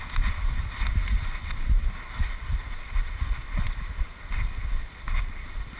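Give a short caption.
Wind rumbling on the microphone in uneven gusts, with faint scattered clicks and rustles.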